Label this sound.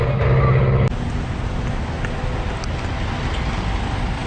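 truck engine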